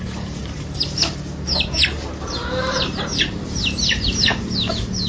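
Chickens calling: a string of short, high chirps that fall in pitch, about three a second, coming quicker through the second half.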